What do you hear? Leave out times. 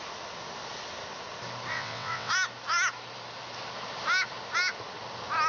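A crow cawing.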